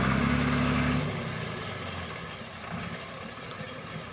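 DAF army truck engine pulling hard at a steady pitch as the truck wades through deep muddy water, then easing off about a second in to a quieter, rougher run.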